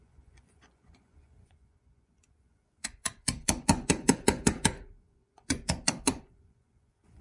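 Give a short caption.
Light, scattered clicks and taps.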